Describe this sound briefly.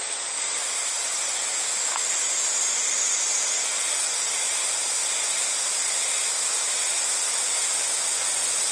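Steady high-pitched chorus of insects in dense summer woodland.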